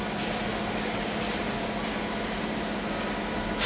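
Steady hum of factory-hall machinery, with a short click near the end.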